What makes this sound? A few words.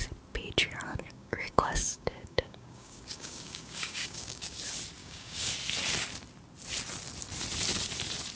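latex gloves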